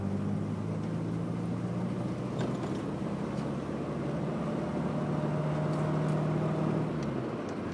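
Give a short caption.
1965 Morris Minor's four-cylinder engine running steadily while driving, with road and tyre noise.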